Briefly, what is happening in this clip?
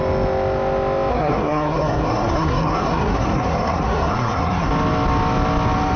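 2016 Yamaha R1's crossplane inline-four engine running under way through its custom one-off exhaust. The note rises and falls with the throttle.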